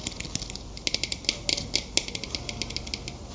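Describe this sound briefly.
Fingernails tapping and clicking on a small hand-held object close to the microphone.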